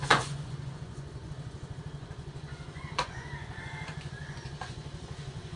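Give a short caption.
Hard plastic clicks from a collapsible baby bathtub's folding frame being worked by hand.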